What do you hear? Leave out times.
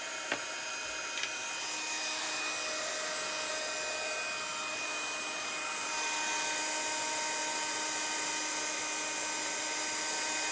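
Craft heat embossing gun running steadily: its fan blows with a steady motor whine as it heats and melts embossing powder.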